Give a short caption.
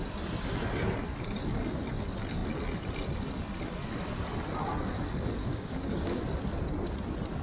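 Steady low rumble of wind on an action camera's microphone, mixed with tyre noise from a bicycle rolling along an asphalt street.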